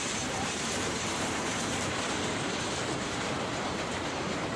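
Tank cars of a Norfolk Southern freight train rolling past close by: a loud, steady noise of steel wheels running on the rails.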